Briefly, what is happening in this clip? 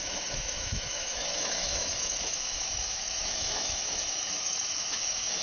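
Johnson Model J horizontal band saw running steadily just after being switched on, its motor and blade drive making an even hum.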